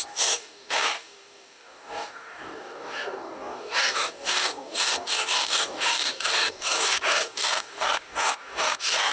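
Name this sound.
woodcutting tool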